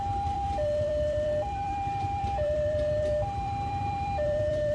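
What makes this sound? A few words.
crossing alarm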